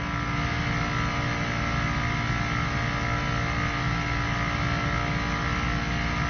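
Steady drone of running machinery: a low hum with several steady tones over it, unchanging throughout.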